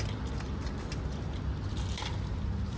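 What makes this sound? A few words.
ambient noise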